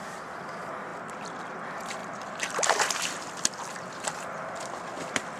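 River water sloshing and splashing around a person swimming alongside a floating log, with a louder splash about two and a half seconds in.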